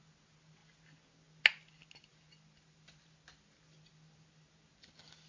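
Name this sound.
spatula scraping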